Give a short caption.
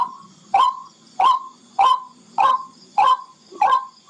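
White-breasted waterhen calling.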